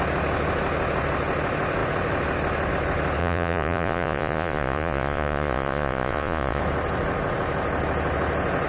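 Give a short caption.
A heavy engine idling steadily, with a low throb that swells and fades over and over.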